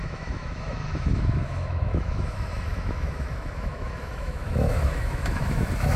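Motorcycle engine running at low revs as the bike rides slowly closer, its low rumble growing louder toward the end.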